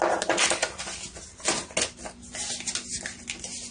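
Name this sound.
banknotes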